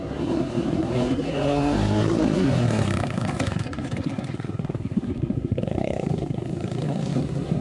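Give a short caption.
Triton 450 supermoto quad's engine revving up and down as it is ridden hard on loose dirt, its pitch rising and falling over and over.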